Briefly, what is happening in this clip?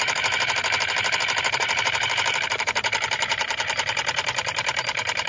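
Miniature diesel-style engine on a model hand tractor running steadily, with a fast, even ticking beat.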